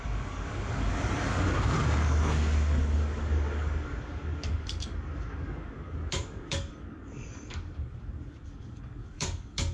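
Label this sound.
lug bolts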